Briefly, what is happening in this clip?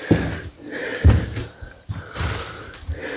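A person breathing audibly while walking, with irregular low knocks of footsteps on a debris-covered floor.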